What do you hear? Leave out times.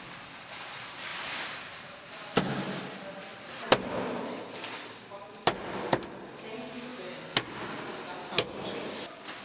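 Lumps of clay slapped and pressed by hand onto a wall.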